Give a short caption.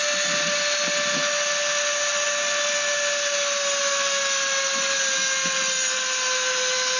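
Corded Dremel rotary tool with a round 80-grit silicon carbide tip, grinding a small piece of antler.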